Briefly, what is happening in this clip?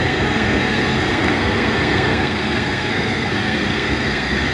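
A steady, unchanging machine hum with a faint high whine over it.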